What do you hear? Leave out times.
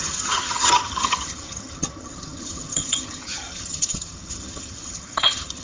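Scattered light clinks and knocks of hard objects striking one another: a dozen or so irregular, sharp strikes, several with a short ring.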